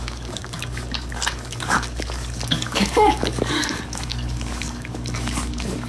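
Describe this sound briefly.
Several puppies lapping, slurping and chewing gruel from a stainless-steel feeding pan: a busy run of small wet clicks and smacks.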